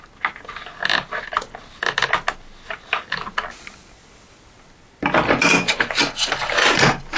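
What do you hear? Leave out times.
Clear plastic parts of a model boxer-engine kit being handled and fitted together: scattered clicks, taps and light clatter of hard plastic pieces.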